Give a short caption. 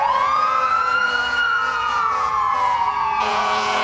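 Several fire apparatus sirens wailing at once, their rising and falling pitches overlapping at different rates.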